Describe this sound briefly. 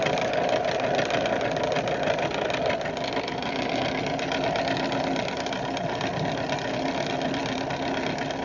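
Kid Connection toy washing machine's small motor running steadily as it spins the drum with a dress inside.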